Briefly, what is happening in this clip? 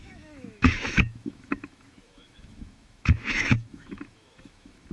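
A baby swing moving back and forth.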